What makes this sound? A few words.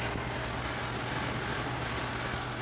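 machine hum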